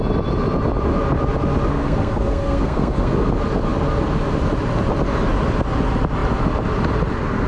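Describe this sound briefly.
Steady rush of wind and road noise while riding a RadRunner e-bike, with a whine from its rear geared hub motor that rises in pitch a couple of times as the bike speeds up.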